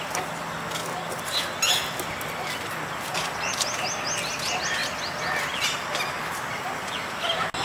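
Small birds chirping and calling, with a quick run of repeated high chirps about three and a half seconds in, over a steady hiss of outdoor background noise.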